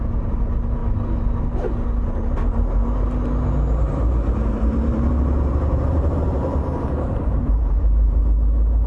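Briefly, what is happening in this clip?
Semi truck's diesel engine running steadily with road noise, heard from inside the cab while driving: a strong low drone that holds even throughout.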